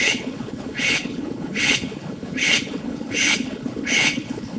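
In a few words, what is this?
bird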